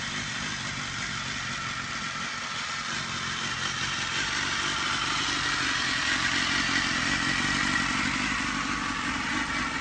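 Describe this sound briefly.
Honda Hornet 250's inline four-cylinder engine idling steadily.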